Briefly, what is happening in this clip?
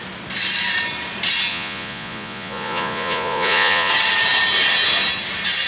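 Freight train of covered hopper cars rolling past.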